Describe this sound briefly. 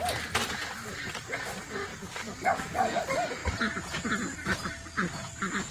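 Farmyard poultry calling again and again, in short wavering calls.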